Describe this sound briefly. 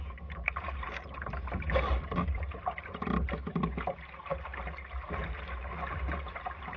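Water rushing and sloshing along the hull of an Optimist sailing dinghy under way, with a steady low rumble.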